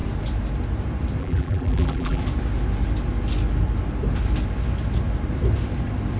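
Running noise of an ICE train heard from inside a passenger car: a steady low rumble of wheels on rail, with short sharp high squeaks and clicks now and then as another train passes alongside.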